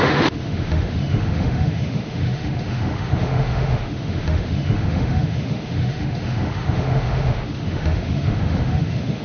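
Starting about half a second in, a car driving on a rain-soaked road, heard from inside the cabin: a steady low rumble of engine and road noise.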